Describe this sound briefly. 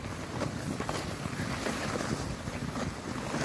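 Wind noise buffeting the microphone as the hiker runs down a packed snow trail.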